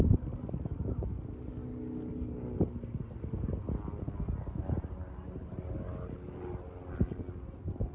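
Propeller airplane engine droning steadily, loudest at the start and dropping back about half a second in. Scattered short knocks run through it.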